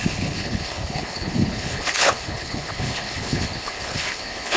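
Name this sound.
outdoor ambience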